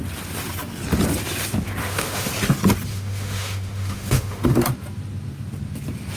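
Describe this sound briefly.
A cardboard boot box being opened, with a few sharp knocks and scrapes of the lid and flaps.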